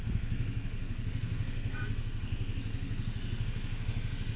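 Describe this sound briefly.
An engine running steadily at an even pitch, with a few faint clicks and knocks.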